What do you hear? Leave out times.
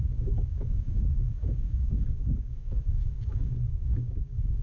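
Wind rumbling on the microphone and choppy water slapping against a fiberglass bass boat's hull, with scattered small knocks and clicks.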